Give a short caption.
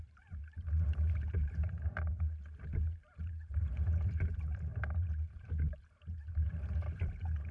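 A sliding-seat rowing wherry with a cedar frame and cloth skin being rowed: water rushes and gurgles along the hull with a low rumble, and light knocks come from the oars working in their oarlocks.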